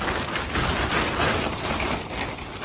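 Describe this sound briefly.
Tyvek bivy-bag liner being opened and handled.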